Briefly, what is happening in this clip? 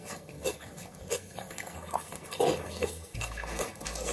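A puppy chewing and crunching pieces of peach from a stainless steel bowl: irregular wet bites and clicks of teeth.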